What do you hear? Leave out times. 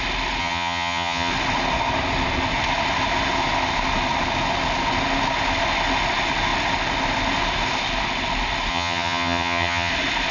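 Motorcycle riding along at a steady speed: a constant rush of wind over the microphone mixed with the engine's even drone, with no changes in pace.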